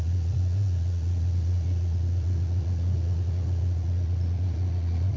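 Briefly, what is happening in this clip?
Mitsubishi high-rise lift car travelling in its shaft: a steady low rumble and rush with a constant deep hum, unchanging the whole time.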